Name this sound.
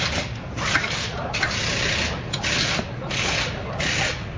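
torque wrench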